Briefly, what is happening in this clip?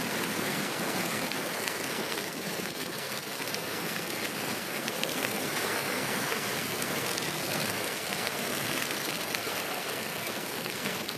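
Steady storm rain: an even hiss of falling drops that does not let up.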